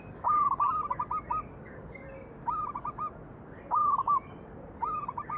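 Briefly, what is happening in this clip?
Zebra dove (perkutut) cooing.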